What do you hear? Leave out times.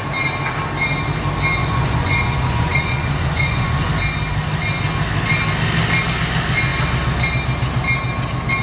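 Diesel switcher locomotive moving slowly.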